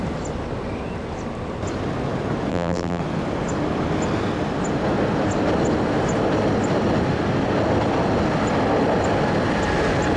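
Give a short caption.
Steady street traffic noise.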